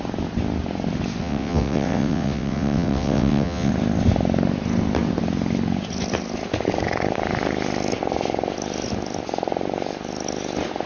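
Kitten purring steadily and softly, with a few faint knocks.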